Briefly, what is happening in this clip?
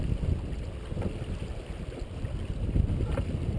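Steady wind buffeting the microphone and water rushing past the hull of a C&C 34/36 sailboat under sail.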